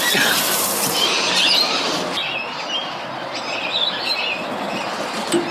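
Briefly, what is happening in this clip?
Wild parrots, rainbow lorikeets among them, chirping and calling in short, scattered bursts throughout.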